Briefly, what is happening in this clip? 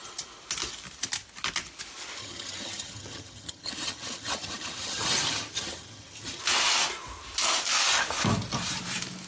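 Irregular clicks, clinks and knocks of a wrench and hands working a fitting on a water pipe.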